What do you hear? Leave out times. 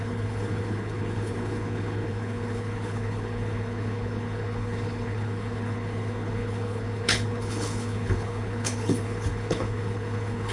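Steady mechanical hum of a running appliance, one low tone with a few fainter higher ones.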